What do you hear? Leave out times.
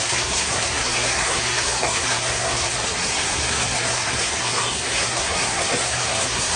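Steady rush and trickle of water circulating through an aquarium, with a low steady hum underneath.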